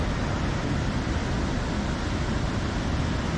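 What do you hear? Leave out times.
Waterfall: a steady, loud rush of falling water with no change throughout.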